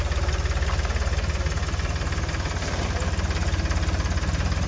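Tractor diesel engine idling steadily, with a rapid, even low chugging.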